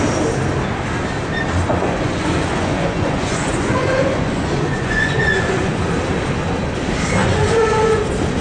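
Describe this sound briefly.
Empty steel coal hopper cars of a freight train rolling past, with wheels clattering over the rail joints.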